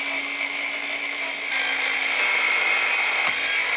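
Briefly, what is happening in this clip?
DeWalt DCS373 cordless metal-cutting circular saw with a carbide blade running through a fridge's galvanized sheet-metal skin at a slow feed. It runs steadily.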